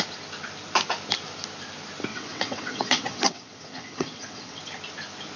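Scattered light clicks and taps of plastic figure-stand parts being handled and fitted, with one sharp, louder click about three and a half seconds in.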